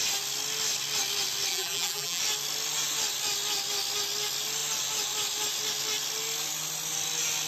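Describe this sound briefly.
Angle grinder with a hoof-trimming disc grinding down the horn of a cow's overgrown claw.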